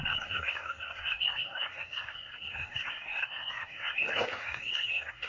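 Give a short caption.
A dense chorus of frogs: many short, high, rising calls overlapping without a break.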